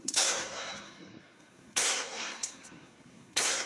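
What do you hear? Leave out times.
A baton striking an arm-mounted tactical shield.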